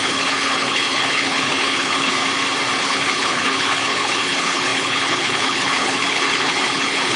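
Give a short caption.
Countertop electric blender running, blending a mango milkshake.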